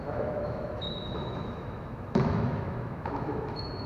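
Basketballs bouncing on a hardwood gym floor, echoing in the hall: one loud bounce a little over two seconds in and a fainter one about a second later, over background noise from the room.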